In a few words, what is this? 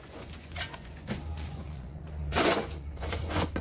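digging tool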